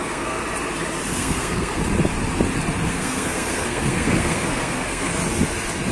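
Tour bus engine running with a steady low rumble as the bus moves through a car park.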